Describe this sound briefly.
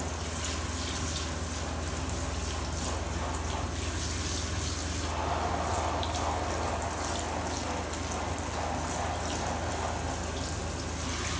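Handheld shower head spraying water onto a Norwegian Forest Cat's fur in a bathtub: a steady hiss of running water.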